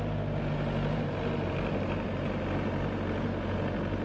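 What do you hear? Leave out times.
Multihog MH90 utility tractor's Yanmar diesel engine running as the machine drives slowly. It is a steady low engine hum whose pitch shifts slightly a few times.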